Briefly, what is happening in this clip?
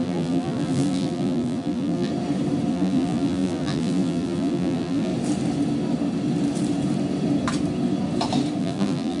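Gas wok burner running with a steady rushing noise, while a metal ladle and spider strainer scrape and clink against the wok as vegetables are stir-fried.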